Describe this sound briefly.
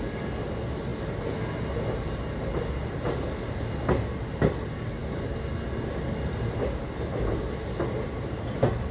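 Passenger train wheels running over the track.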